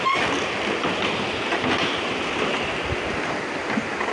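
Steady rush of a shallow river flowing over stones. A few knocks and clacks of bamboo footbridge slats underfoot come in the first two seconds, the loudest just after the start.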